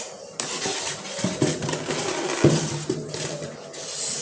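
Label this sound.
marker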